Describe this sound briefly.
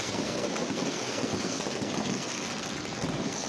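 Dense fireworks barrage at close range: many shells bursting and crackling at once, running together into a loud, continuous din with no single bang standing out.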